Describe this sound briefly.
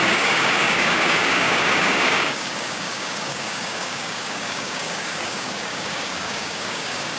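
Waterfall.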